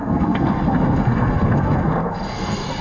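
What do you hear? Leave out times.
Scuba regulator breathing heard underwater.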